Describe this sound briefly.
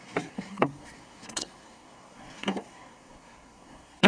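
Irregular knocks, clicks and rattles of hands handling an antique hand-crank sewing machine and its wooden case.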